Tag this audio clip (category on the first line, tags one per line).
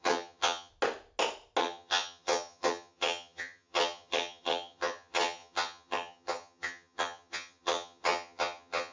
Sound effects > Human sounds and actions
Applaud
Applauding
Applause
AV2
clap
clapping
FR-AV2
individual
indoor
NT5
person
Rode
solo
Solo-crowd
Tascam
XY